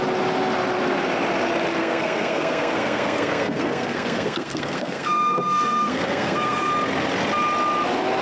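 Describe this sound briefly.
JCB backhoe loader's diesel engine running under load, its pitch dropping and rising again as the machine works.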